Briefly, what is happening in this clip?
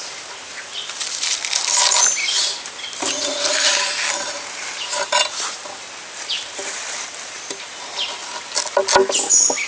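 Cleaver chopping and knocking on a wooden cutting board in scattered strokes.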